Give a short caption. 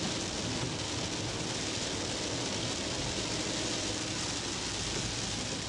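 Rain on a moving car's windscreen and body together with tyre noise on the wet road, heard from inside the car.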